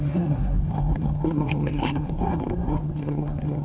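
A kitten purring faintly while it eats wet cat food, with small chewing clicks.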